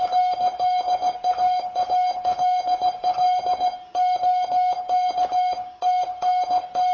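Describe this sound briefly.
Morse code (CW) on amateur radio: a single steady beep keyed on and off in quick dots and dashes.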